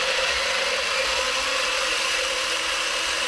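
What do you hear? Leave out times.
Traxxas TRX4 rock crawler's electric motor and drivetrain, fitted with front overdrive and rear underdrive gears, running with the wheels spinning free in the air: a steady gear whine that wavers slightly in pitch as the throttle varies.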